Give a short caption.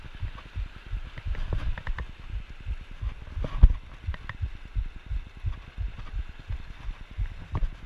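Mountain creek rushing and splashing steadily over rocks, with a constant low buffeting rumble on the microphone and a few sharp knocks.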